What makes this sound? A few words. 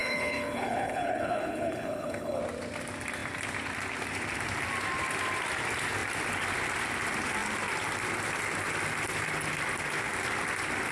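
crowd applause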